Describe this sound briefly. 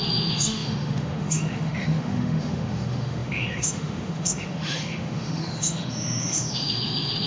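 Small birds chirping and trilling over a steady low hum.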